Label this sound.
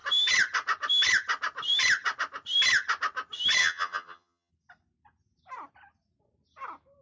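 grey francolin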